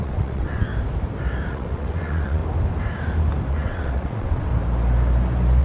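A crow cawing five times in an even series, about one call every three-quarters of a second, over a steady low outdoor rumble.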